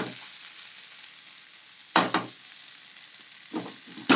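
Black chickpeas and potatoes in masala sizzling in oil in a kadhai while a metal spatula stirs them, scraping across the pan a few times, loudest about two seconds in and again near the end. This is the bhuno stage, roasting the mixture in the spices.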